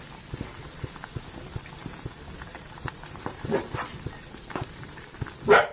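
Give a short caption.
Noodles and vegetables bubbling in a pan of boiling broth while a wooden spatula stirs them, with many small ticks and scrapes.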